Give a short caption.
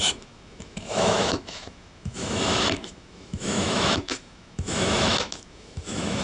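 Kinetic sand being sliced with a flat blade, one thin slice after another.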